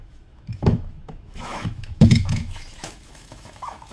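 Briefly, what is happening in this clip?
Trading-card packaging being torn open and crinkled by hand, in short irregular bursts.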